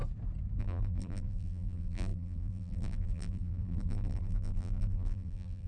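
A car's low engine and road rumble heard inside the cabin as it turns slowly into a car park and comes to a stop, with scattered light clicks and knocks.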